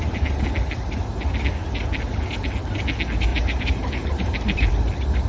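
Fine, irregular crackling ticks, like fresh snow crunching underfoot, over a low rumble of wind on the microphone.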